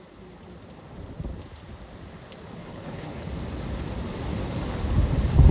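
Heavy rain and wind from Hurricane Nicole, growing steadily louder, with a gust hitting the microphone as a low rumble near the end.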